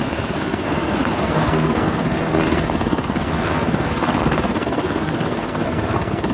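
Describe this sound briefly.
MH-60R Sea Hawk helicopter hovering low overhead: a loud, steady drone of its main rotor and twin turboshaft engines, with a rapid even rotor beat.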